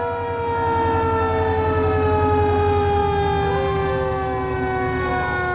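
Fire truck sirens sounding together in a long wail that slowly falls in pitch, several tones at once, over the low rumble of the trucks' engines.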